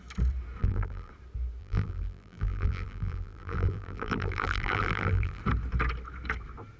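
Irregular knocks and bumps on the hull of a K1 sprint kayak and water splashing as the paddler climbs in from a wooden dock and pushes off, busiest and loudest about four and a half seconds in. Wind rumbles on the microphone throughout.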